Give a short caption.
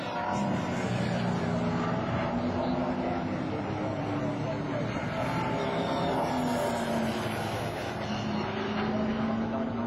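Several stock-car-style race cars' engines running hard as they pass at racing speed, the pitch repeatedly rising and falling as they accelerate, change gear and go by.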